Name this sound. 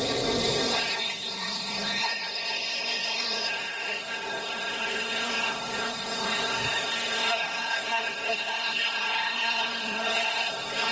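CNC router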